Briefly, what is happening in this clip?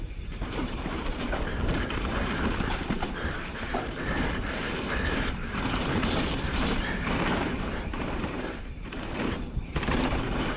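Pivot Firebird enduro mountain bike rolling down a dirt trail, heard from a chin-mounted camera: a steady rumble of knobby tyres over dirt and stones, with the chain and frame rattling and clattering over bumps.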